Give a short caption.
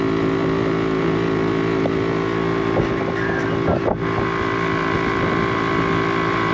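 Tuk-tuk engine running steadily as it drives along.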